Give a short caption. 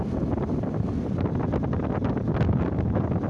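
Steady wind rush buffeting a phone's microphone on a moving Honda motorcycle, with the bike's engine and road noise mixed in beneath.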